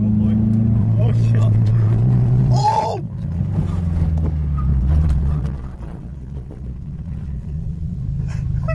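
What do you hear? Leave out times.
Car engine held at high revs from inside the cabin as the car slides off the road across grass.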